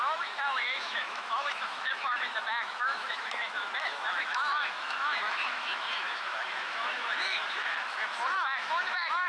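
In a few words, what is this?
voices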